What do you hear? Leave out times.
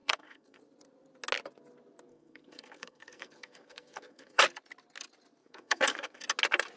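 A new rubber serpentine belt being handled and threaded around the engine's pulleys by hand: scattered light clicks, knocks and rustles.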